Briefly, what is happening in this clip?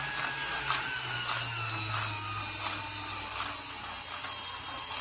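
Plastic four-cylinder engine model driven by a small electric motor. There is a steady motor hum and high whine.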